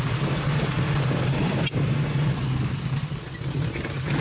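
Engine of a motorcycle-and-sidecar tricycle running steadily as it rides along, a constant low hum with road noise over it and a brief drop about two seconds in.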